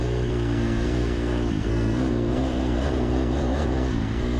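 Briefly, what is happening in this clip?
Off-road dirt bike engine revving up and down again and again as the throttle is worked, with clattering and scraping knocks over rough ground.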